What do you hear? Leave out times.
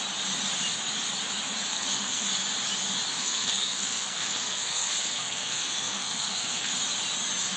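A large flock of birds perched in a bare tree, all chirping at once in a dense, steady chatter that is high-pitched and loud.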